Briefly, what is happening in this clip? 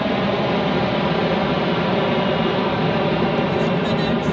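Jet airliner climbing out after takeoff and passing overhead.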